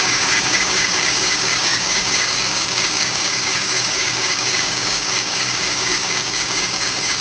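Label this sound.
hand blender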